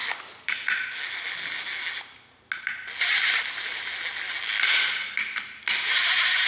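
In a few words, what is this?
impact driver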